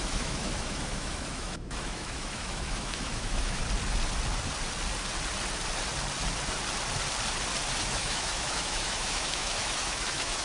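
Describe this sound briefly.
Steady rain falling, an even hiss.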